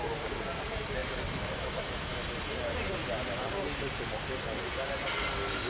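Indistinct, overlapping voices of a tightly packed crowd of reporters, over a steady low rumble.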